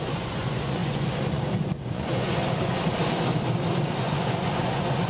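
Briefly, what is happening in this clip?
Steady low rumbling noise from a car in motion, heard from inside the cabin.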